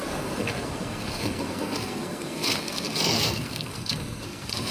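Waves washing on a shingle beach, with wind buffeting the microphone. There are scattered short clicks, and a louder rush about three seconds in.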